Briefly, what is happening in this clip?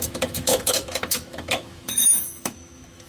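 Ratchet wrench clicking in rapid, repeated strokes as it backs out the upper bolt of a rear shock absorber.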